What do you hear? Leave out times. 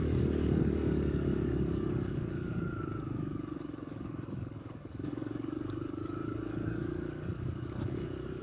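Engine of the vehicle being ridden, running under way with road and wind noise.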